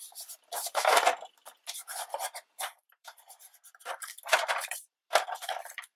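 Scrapbook paper being slid, straightened and rubbed against a grooved plastic scoring board, in a series of short scraping rustles. The loudest comes about half a second in.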